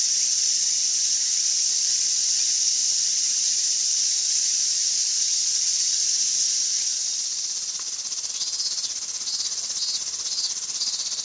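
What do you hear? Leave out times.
Steady, high-pitched droning of summer cicadas.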